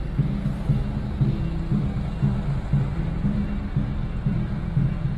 番社同安廟, Zhuangwei Township, Yilan County - In the square
In the square in front of the temple, Traffic sound, Firecrackers sound
Zhuangwei Township, Yilan County, Taiwan, 18 November 2016